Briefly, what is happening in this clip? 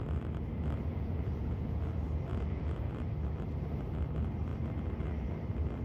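Nozomi Shinkansen bullet train running at speed, heard inside the passenger cabin: a steady, even low rumble with a faint steady high whine.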